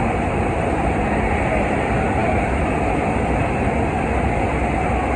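Steady rush of water from a FlowRider sheet-wave machine, a thin sheet of water pumped at speed up the padded slope. The noise is loud and even throughout.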